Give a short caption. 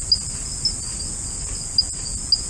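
Puma calling.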